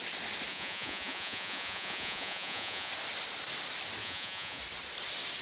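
Steady splashing and churning of pool water from swimmers kicking hard down the lane.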